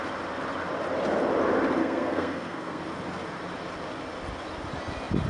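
Outdoor background noise on open ground: a broad rushing sound swells and fades about one and a half seconds in, and a short low thump comes near the end.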